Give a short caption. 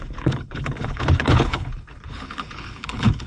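Plastic dashboard trim of a BMW 335i being pried off by hand: a run of irregular clicks and knocks as the retaining clips pop loose and the panel knocks against the dash.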